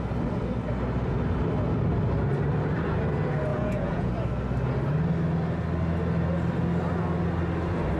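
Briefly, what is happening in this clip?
A small passenger tender boat's engine running steadily with a low drone, heard from on board.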